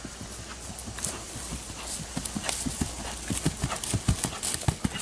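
Hoofbeats of a cantering warmblood cross horse on grass, growing louder as it comes close, loudest about four to five seconds in.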